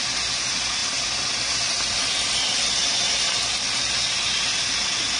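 Pork belly adobo sizzling and simmering in its soy sauce in a pan, a steady hiss.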